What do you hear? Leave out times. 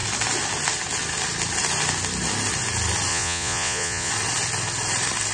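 MIG welding arc running steadily along thin steel box section at low current.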